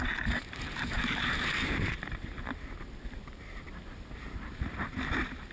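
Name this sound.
wind noise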